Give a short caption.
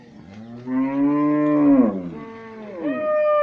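Cattle mooing: a few drawn-out calls.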